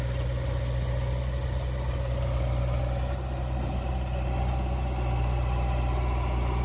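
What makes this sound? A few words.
diesel engine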